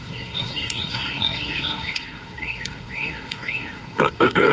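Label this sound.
exhale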